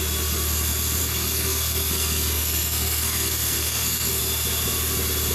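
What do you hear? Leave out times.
Mazda B3 four-cylinder engine idling steadily on an engine dyno stand, running unloaded on its first start with the hydraulic dyno disconnected.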